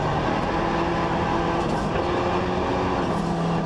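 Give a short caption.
Volvo 240 Turbo's turbocharged four-cylinder engine heard from inside the rally car's cabin, revving up and dropping back again and again as the car accelerates and lets off through a tight course.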